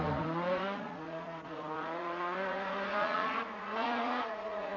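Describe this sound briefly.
Race car engines revving hard and dropping back again and again as the cars accelerate and brake through a tight slalom course.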